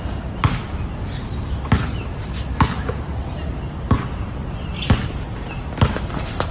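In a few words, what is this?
basketball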